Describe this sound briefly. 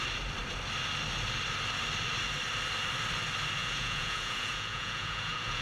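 Suzuki SV650's V-twin engine running at steady road speed under way, heard with wind rushing over the camera's microphone.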